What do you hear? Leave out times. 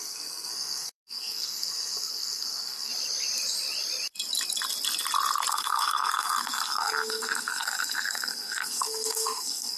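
Insects droning steadily at a high pitch, with faint scattered ticks and crackles from a small wood fire.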